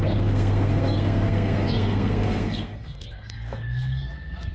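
A steady low engine hum that cuts off abruptly about three seconds in. After it, all is much quieter, with a thin steady whistle lasting about a second and a few light clicks.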